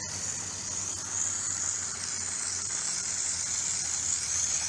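Miniature steam locomotive setting off, with a steady hiss of steam over a low hum.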